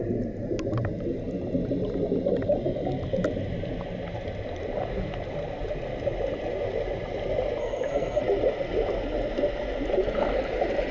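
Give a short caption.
Underwater sound picked up inside a waterproof camera housing.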